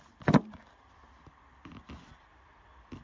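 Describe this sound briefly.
A few short knocks and clunks.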